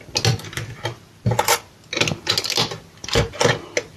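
LEGO bricks being handled and pressed together, plastic clicking and clacking against each other and knocking on a wooden tabletop in a series of sharp, irregular clicks.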